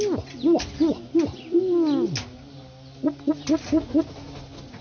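Domestic pigeons cooing: a string of rising-and-falling coos, one longer drawn-out coo about two seconds in, then a quick run of about six short coos in about a second.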